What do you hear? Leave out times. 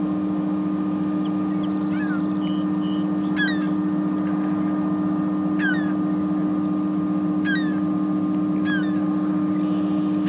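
Steady low machinery hum.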